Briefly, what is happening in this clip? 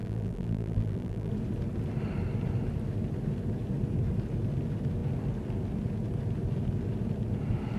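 Steady low rumble of a vehicle driving, engine and road noise heard from inside the van.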